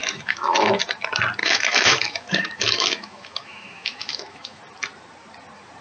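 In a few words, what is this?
plastic bag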